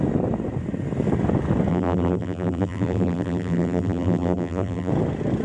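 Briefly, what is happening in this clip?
Steady rumble of a vehicle driving at speed, with rough wind buffeting on the microphone.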